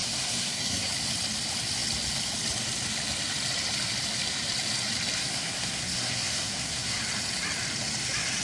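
Tiered fountain splashing steadily into its basin, an even hiss of falling water with a low rumble beneath.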